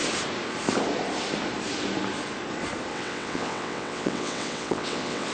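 Indoor room ambience: a steady hiss with about five scattered short knocks.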